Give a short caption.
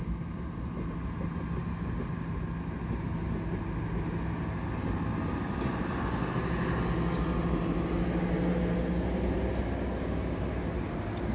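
Diesel locomotive engine running as the locomotive moves slowly while shunting.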